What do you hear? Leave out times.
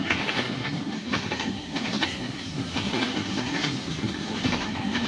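A freight train passing at speed, its wagon wheels clattering over the rail joints in a quick repeated rhythm.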